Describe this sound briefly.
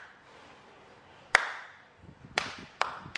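Six sharp hand claps at irregular spacing.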